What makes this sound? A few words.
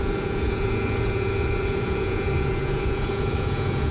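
cordless drill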